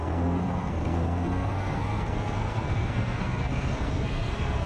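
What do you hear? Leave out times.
Racing kart engine heard up close from the driver's seat, running hard, its pitch rising and falling again and again as the kart accelerates out of corners and eases off into them.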